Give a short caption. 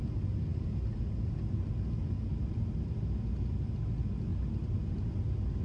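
Steady low rumble inside the economy cabin of a Boeing 777-300ER in flight: the drone of its GE90 engines and the airflow over the fuselage, with a faint steady hum above it.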